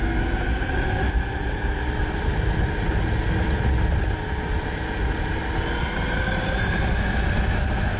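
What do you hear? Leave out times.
Electric motor and gears of an RC truck on a G6-01 chassis whining as it drives, heard from a camera mounted on the truck itself over heavy rumble from the tyres and chassis.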